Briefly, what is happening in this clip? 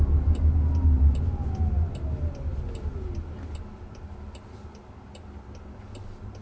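Cabin noise of a Jaguar I-Pace electric car driving: steady low road and tyre rumble.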